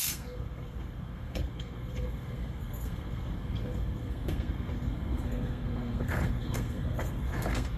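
Keys jangling and clicking in a door's brass deadbolt and doorknob lock as it is unlocked, with a few separate sharp clicks.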